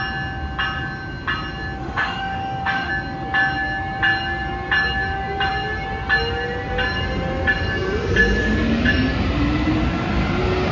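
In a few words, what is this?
locomotive bell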